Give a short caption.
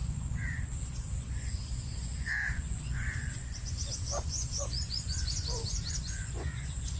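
Grey francolins calling softly: short notes, often in pairs, scattered through, with a couple of brief rising notes. A faint steady high whine runs underneath.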